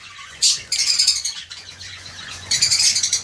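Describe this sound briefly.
A flock of lovebirds chattering.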